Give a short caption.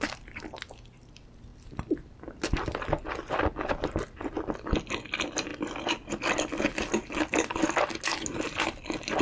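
Close-miked ASMR eating sounds: crunching bites and chewing of a crisp seaweed-wrapped roll with stretchy cheese inside.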